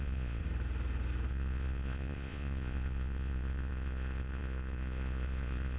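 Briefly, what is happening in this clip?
Steady engine drone and wind and road noise of a vehicle cruising at highway speed, heard from on board. The drone shifts slightly in level a few times.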